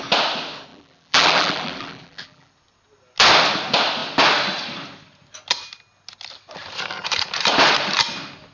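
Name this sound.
rifle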